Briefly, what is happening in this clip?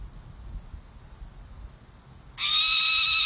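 Juvenile peregrine falcon calling.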